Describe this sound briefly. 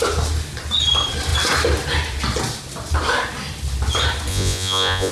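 Puppy at play on a tiled floor: scuffling paws and clicking claws.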